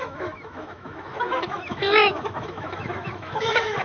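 A flock of desi (country) chickens clucking continuously, with a loud short call about two seconds in and another call near the end.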